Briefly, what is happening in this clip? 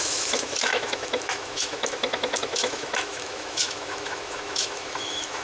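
Metal link watch bracelet clinking and clicking as the watch is handled and turned over, in many irregular sharp clicks.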